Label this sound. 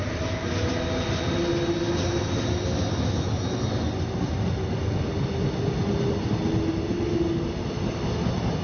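train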